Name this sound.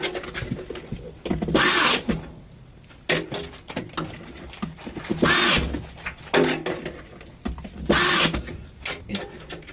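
power screwdriver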